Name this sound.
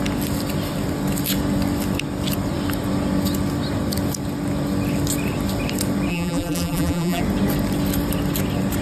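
vehicle engine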